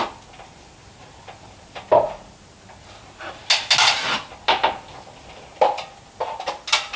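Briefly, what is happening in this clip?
A hand tool scraping and rubbing on drywall during a touch-up of joint compound: irregular short strokes and sharp scrapes.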